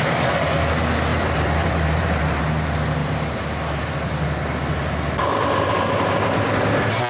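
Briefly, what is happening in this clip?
Heavy truck diesel engines running with a deep, steady rumble.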